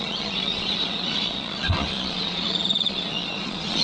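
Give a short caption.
A steady, high-pitched chorus of chirping animals, with brighter flurries of calls now and then over a faint low hum.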